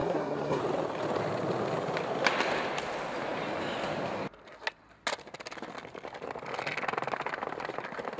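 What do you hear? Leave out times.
Skateboard wheels rolling steadily over tiled and paved ground, with several sharp clacks of the board's tail popping and landing.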